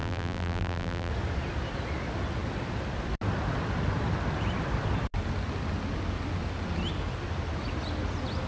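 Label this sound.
bird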